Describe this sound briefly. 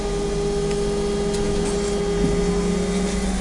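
Trolleybus running: a steady electric hum and whine from the drive over a low ride rumble.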